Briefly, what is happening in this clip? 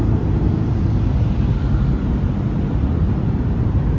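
Steady road traffic.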